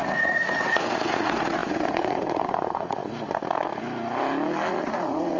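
Subaru Impreza rally car's turbocharged flat-four engine working through a tight turn. There is a brief high whistle under half a second in and a string of sharp cracks in the middle, then the engine accelerates away with its pitch rising.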